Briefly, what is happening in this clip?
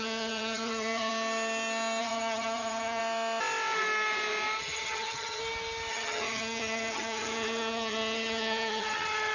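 Compact router with a bearing-guided bit whining at high speed as it trims the edge of a cured epoxy-cast skateboard deck.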